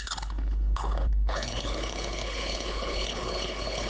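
Electric hand mixer beating egg yolks with sugar in a ceramic bowl. After a few short knocks, it runs steadily from about one and a half seconds in.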